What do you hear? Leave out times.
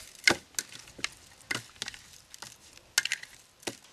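Hands rubbing and patting seasoning into raw quail on a steel tray.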